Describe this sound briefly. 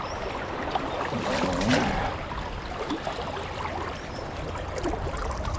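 Shallow river current flowing and rippling steadily around a wading angler.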